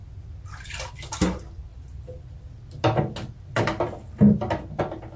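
Water splashing and dripping in irregular bursts from a submersible aquarium pump and its tubing as they are handled.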